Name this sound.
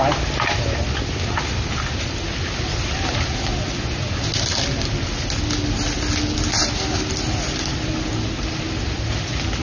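leaf rustling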